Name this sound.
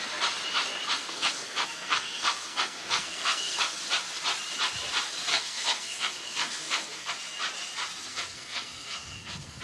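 steam locomotive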